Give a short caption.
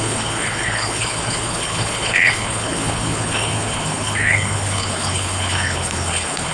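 Night chorus of frogs and insects.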